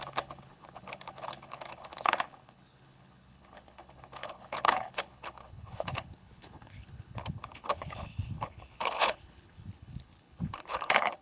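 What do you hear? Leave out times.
Small steel parts clicking and clinking as the seat-post clamp is unbolted and worked off the steel rails of a coil-sprung bicycle saddle. The clicks come irregularly, in clusters.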